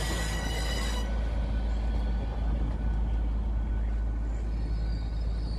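Train wheels squealing on the rails in a steady high-pitched whine that cuts off about one and a half seconds in, over a continuous low rumble.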